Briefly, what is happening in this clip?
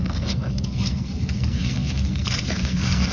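Hands squeezing and crumbling gym chalk: soft crunches and fine crackles as pressed chalk blocks break apart and loose powder is pressed between the fingers. A steady low hum runs underneath.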